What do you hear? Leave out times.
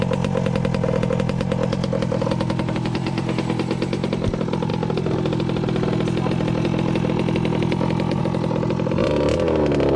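Small-bore two-stroke petrol engine of a 1/5-scale RC rally car, a 46cc RCMAX, running steadily with a rapid, buzzy firing note.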